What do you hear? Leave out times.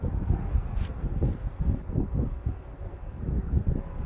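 Wind buffeting the microphone in uneven gusts.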